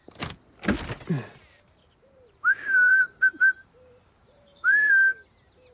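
A back door clicks and swings open, then a man whistles to call a cat: three whistled calls, each a note that swoops up and holds, the first followed by two short pips.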